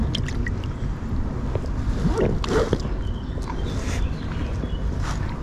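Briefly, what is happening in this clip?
River water sloshing and splashing around hands holding a large brown trout in the shallows as it is revived for release, with short splashes scattered through and a low wind rumble on the microphone.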